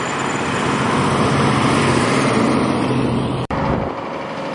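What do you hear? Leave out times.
Heavy trucks driving past on a road: diesel engines running with their note rising and falling, over tyre and road noise. The sound changes abruptly several times as one short clip follows another.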